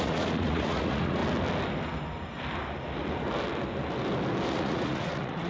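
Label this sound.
jet engine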